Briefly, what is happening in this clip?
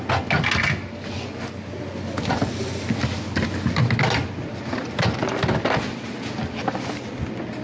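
Hands rummaging through a plastic crate of old toys and cardboard boxes: irregular knocks, clatters and rustles as items are moved and shifted against each other.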